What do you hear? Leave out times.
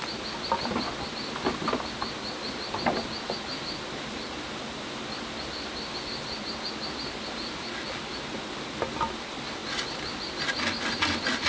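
Hand pruning saw cutting through green bamboo in fast, even strokes.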